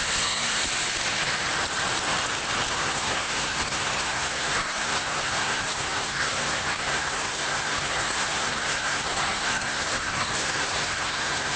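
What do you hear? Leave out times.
Many powerlooms running at once in a weaving shed: a loud, steady mechanical din with a strong high hiss.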